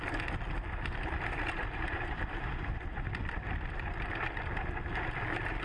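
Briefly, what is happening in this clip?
Mountain bike descending at speed, heard from a fork-mounted GoPro: the knobby front tyre crunching over gravel and dirt, with a steady rush of noise and many sharp rattles and knocks from stones and bumps on the front wheel and fork.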